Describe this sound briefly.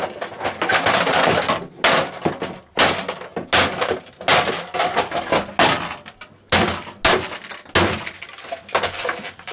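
A hammer smashing a 1982 Brother Cassette 3912C electric typewriter: a long series of hard strikes on its plastic housing and metal type mechanism, with plastic cracking and breaking.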